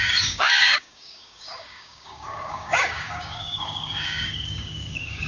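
Animal calls: two loud, harsh calls in the first second, then softer scattered calls and a thin whistle-like tone that slowly falls, over a steady low hum.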